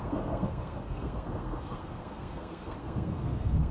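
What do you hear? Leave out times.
Thunder rumbling over steady rain falling on pavement and puddles.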